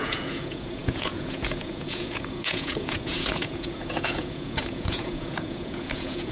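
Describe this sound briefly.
Trading cards being handled and slid into rigid clear plastic top loaders: scattered light plastic clicks and taps.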